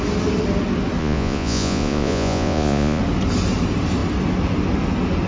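Steady low rumbling background noise of a restaurant dining room, with no distinct events.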